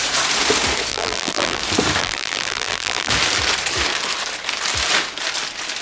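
Clear plastic wrapping crinkling and rustling as a golf bag in a plastic sleeve is pulled out of a cardboard box, with scattered crackles and light knocks throughout.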